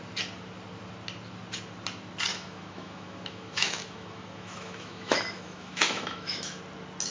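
A Morakniv Black knife's spine scraped down a ferro rod, a dozen or so short, sharp strikes at uneven intervals. The strikes throw sparks onto char cloth until it catches an ember.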